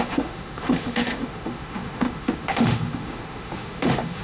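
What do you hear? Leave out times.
Hands working a plastic fuel pump module up out of a fuel tank opening: scattered clicks, knocks and rubbing of plastic and hose.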